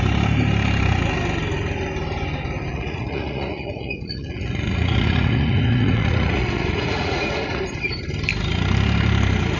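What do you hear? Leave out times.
Mahindra 275 tractor's diesel engine running, its note swelling and easing off several times.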